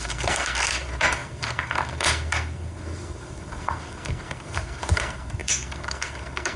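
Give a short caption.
Sheepadoodle puppies chewing and batting a plastic water bottle: irregular crinkling and crackling in scattered bursts.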